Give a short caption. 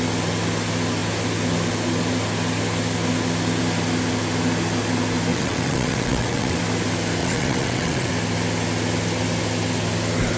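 Window air conditioner running with a steady low hum.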